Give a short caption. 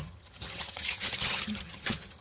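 Clear plastic packaging crinkling and tearing as it is opened and pulled off a folded bed sheet, in bursts of crackling.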